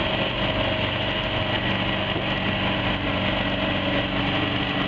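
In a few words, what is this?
outboard motor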